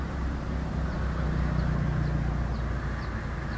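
Steady low background rumble with a small bird repeating short, high, falling chirps about twice a second, starting about a second in.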